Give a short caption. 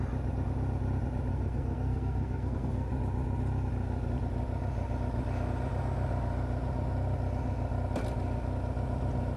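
A motorcycle's engine idling steadily, heard from a camera mounted on the bike.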